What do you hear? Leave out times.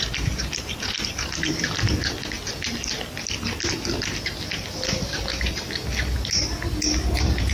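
A cat chewing soft food from a plate.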